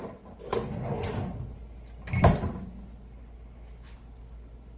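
Oven being opened and the baked pie lifted out: handling knocks and clatter, with one sharp thump about two and a half seconds in, then a low steady hum.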